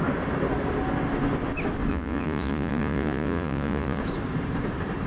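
Steady low rumble of a passing vehicle, with a few short high bird chirps over it.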